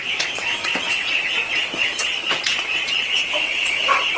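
Wet eating sounds, short smacks and clicks of chewing and hand-to-mouth eating, over a steady high-pitched background chirping and buzzing.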